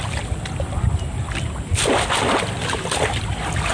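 Shallow muddy water splashing and sloshing as a bamboo fish trap is pulled up out of a flooded rice field, with a burst of splashing about halfway through and water streaming off the trap near the end.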